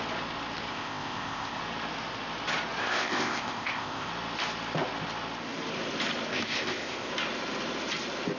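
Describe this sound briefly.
Compact tractor engine running steadily while its front-loader grapple grips and pulls a leaning tree.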